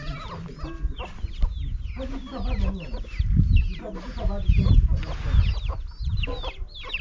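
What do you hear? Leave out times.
Chickens clucking, with a steady stream of short, high, falling peeps.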